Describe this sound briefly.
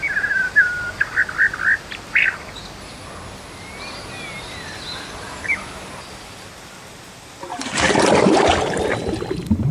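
Several birds chirping and singing in quick bursts of short rising and falling calls.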